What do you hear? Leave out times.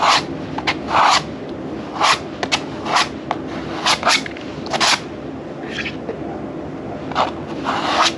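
Metal palette knife scraping and spreading modeling paste across a stretched canvas in many short, quick strokes at an uneven pace.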